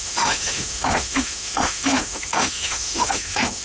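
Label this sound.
spatula stirring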